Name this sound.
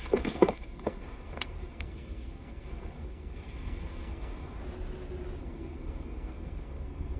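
buckles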